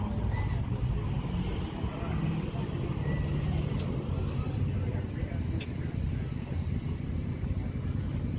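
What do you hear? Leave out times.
Street background noise: a steady low rumble of road traffic.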